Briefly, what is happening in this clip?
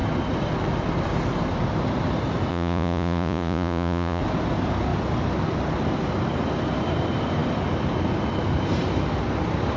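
1997 Mack RD690S cement mixer truck's diesel engine running steadily as the truck drives slowly.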